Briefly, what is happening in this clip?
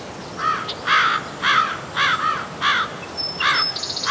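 Soundtrack nature ambience.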